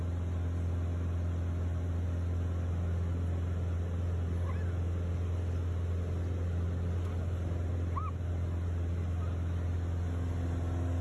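Piper Cherokee PA-28's engine and propeller running steadily as a deep, loud drone, heard inside the cabin.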